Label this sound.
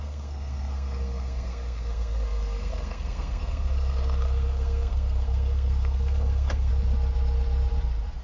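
car engine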